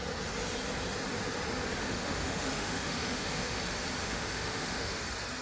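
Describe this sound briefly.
Ventilation fans restarting after the fire alarm panel is reset, releasing the fire shutdown.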